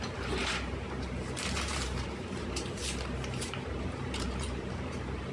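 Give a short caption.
Cloth wiping and dusting a stereo amplifier and its antenna rods: scattered short rubbing swishes and small knocks of handling, over a steady low hum.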